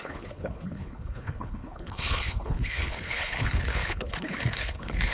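Saltwater spinning reel being cranked in several short bursts, its gears whirring as a hooked fish is reeled to the boat, over a low rumble of the boat.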